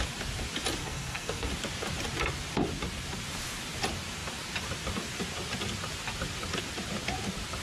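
Hydraulic floor jack being worked by its long pump handle: scattered light clicks and ticks from the jack's pump and handle, with one louder clack about two and a half seconds in.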